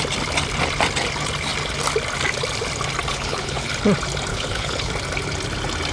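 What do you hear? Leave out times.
Steady trickle of water running into the pond, with scattered light clicks and rustles over it.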